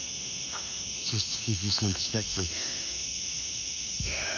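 A steady, high-pitched chorus of insects singing without a break.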